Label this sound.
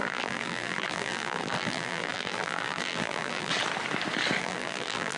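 footsteps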